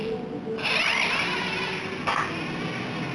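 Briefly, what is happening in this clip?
Tiny electric motor and gears of a Mitsuwa 1/32 RC mini monster truck whining in two bursts as it speeds up, the pitch wavering.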